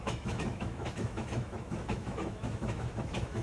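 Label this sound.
steam locomotive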